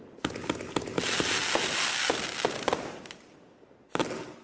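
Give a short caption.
A 50-shot, 24 mm fan-shaped consumer firework cake firing in volleys of rapid shots and crackling breaks.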